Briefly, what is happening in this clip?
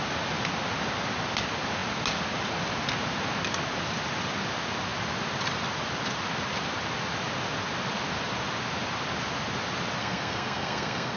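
A blade chopping into a log: a few single strikes.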